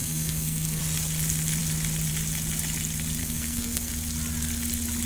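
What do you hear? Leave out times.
Scallops in their shells sizzling on the embers of a wood fire, a steady hiss, with a steady low hum underneath.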